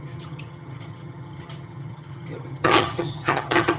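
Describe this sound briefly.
Plastic parts of a drip coffee maker, the filter basket and carafe, clattering and knocking against each other and the counter as they are handled and set back in place, in scattered bursts. A steady low hum runs underneath.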